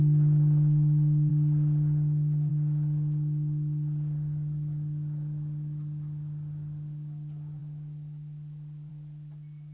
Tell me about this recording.
Tourouvre au Perche (Orne), Église St-Aubin, Volée cloche 1